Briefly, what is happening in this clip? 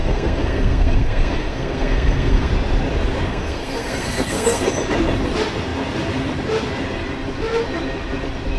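Freight train of covered hopper cars rolling past: steel wheels clattering on the rail under a steady metallic whine.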